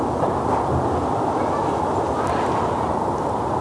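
Steady low outdoor background noise with a few faint ticks.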